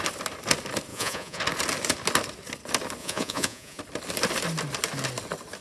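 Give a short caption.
Wrapping paper crinkling and rustling irregularly as it is folded and handled around a present.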